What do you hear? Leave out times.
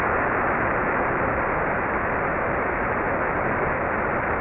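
Falcon 1 first-stage Merlin engine in powered ascent heard through an onboard microphone.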